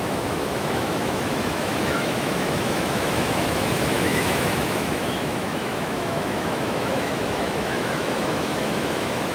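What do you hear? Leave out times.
Ocean surf breaking and washing around someone standing in the shallows: a steady rush of foaming water that swells louder a few times as waves come in.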